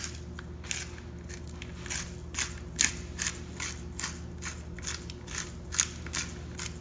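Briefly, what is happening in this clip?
Hand-twisted pepper grinder grinding black peppercorns.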